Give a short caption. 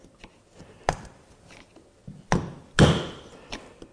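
A narrow mortise chisel being struck to chop a mortise in a hardwood block.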